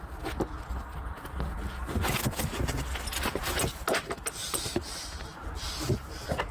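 Scattered sharp clicks and knocks, irregular and a few a second, over a steady low rumble.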